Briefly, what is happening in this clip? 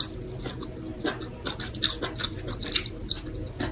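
A person chewing a mouthful of cooked vegetables and rice.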